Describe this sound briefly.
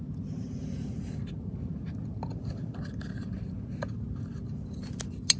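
Knife carving wood on a bow-drill set to cut a fresh divot in the hearth board and shape the spindle.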